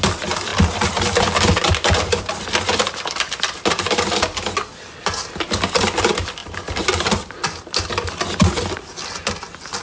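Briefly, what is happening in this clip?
Wire whisk beating pancake batter in a stainless steel bowl: a fast, dense run of clicks and scrapes of the wires against the metal.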